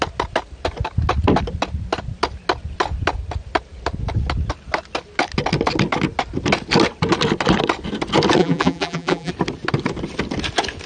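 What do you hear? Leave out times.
Irregular clicks and taps of hands handling a single-phase pump starter and the wooden board it is mounted on.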